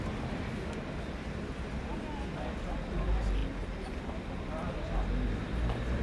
Porto, R. de S. Catarina - beggar
beggar at rua de santa catarina. many beggars, blind fortune sellers and handicaped people on the streets
Oporto, Portugal